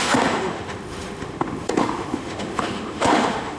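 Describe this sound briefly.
Tennis ball strikes on a clay court.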